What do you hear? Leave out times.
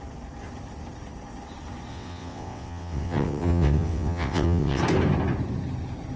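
Scania R730's V8 diesel idling steadily.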